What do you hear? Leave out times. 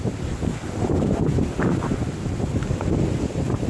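Footsteps of someone walking on a grassy track, with rustling and wind on the microphone.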